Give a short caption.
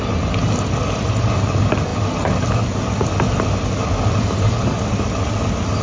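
Battered chicken pieces deep-frying in hot oil in a wok.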